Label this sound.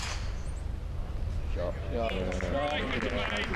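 golf club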